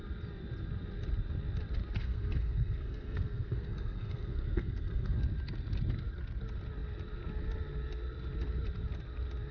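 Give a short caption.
Riding on a bicycle: wind buffeting the microphone and tyre rumble over the track, with a steady whine and scattered sharp clicks and rattles from the bike.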